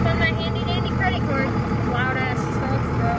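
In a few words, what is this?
car engine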